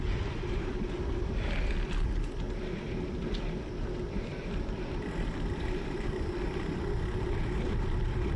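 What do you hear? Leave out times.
Wind rushing over the microphone of an action camera on a moving bicycle, mixed with the rumble of tyres rolling on asphalt.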